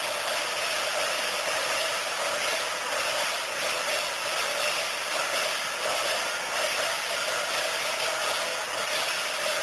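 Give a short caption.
Steady din of a large, densely packed crowd: many voices and clatter blended into one even, unbroken noise with no words standing out.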